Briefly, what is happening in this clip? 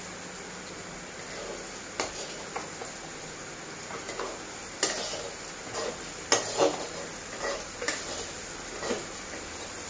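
A spatula scraping and tapping against a kadai as a spice masala is stir-fried, over a steady low sizzle.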